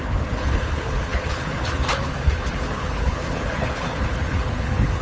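Diesel engines of a farm tractor and a loader running, a low steady rumble with a few faint knocks.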